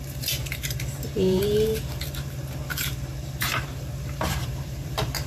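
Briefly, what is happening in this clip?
Eggs being cracked into a stainless steel bowl: a series of sharp taps of eggshell against a fork and the steel bowl, with a low steady hum underneath.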